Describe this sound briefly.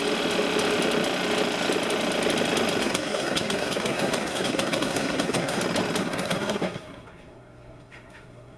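Husqvarna 150BT backpack leaf blower's two-stroke engine, just rebuilt with a new piston and cylinder, being started.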